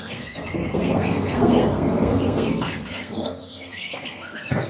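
Flock of young chickens cheeping with many short, rapid high calls, mixed with clucking. About one to three seconds in, a louder stretch of duller noise rises under the calls.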